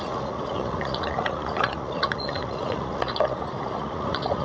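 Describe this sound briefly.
Wind rushing over the camera microphone on a moving Citi Bike, with frequent irregular small clicks and rattles from the bike over the pavement.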